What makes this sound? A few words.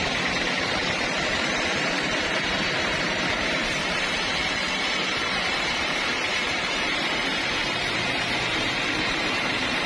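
band sawmill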